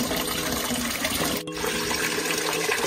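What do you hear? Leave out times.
Steady rushing of water.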